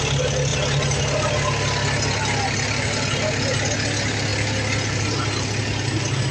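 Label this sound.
fire truck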